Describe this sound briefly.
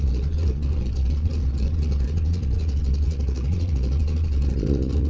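Chevrolet C10 pickup's engine running with a steady deep exhaust rumble as the truck creeps forward at walking pace.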